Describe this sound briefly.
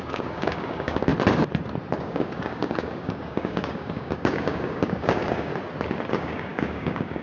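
Many fireworks and firecrackers going off at once: a continuous rattle of pops and bangs, with some louder bangs among them.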